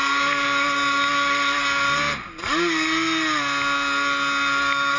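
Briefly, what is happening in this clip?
Yamaha Banshee quad's two-stroke twin engine revving hard under throttle, its pitch climbing and falling as it accelerates and eases off.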